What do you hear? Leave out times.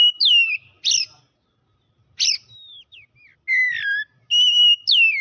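Oriental magpie-robin singing.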